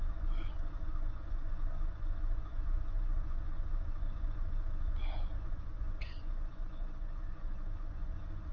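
Steady low background hum with a faint even hiss, broken by a few faint short high chirps.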